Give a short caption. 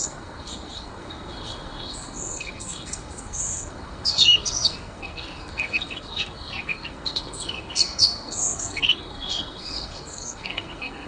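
Wild birds singing and calling: a busy, overlapping run of short chirps and quick whistled glides, over a faint steady background hiss.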